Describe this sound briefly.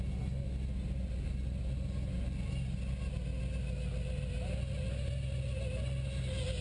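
V8 cars idling and creeping past at walking pace with a steady low rumble.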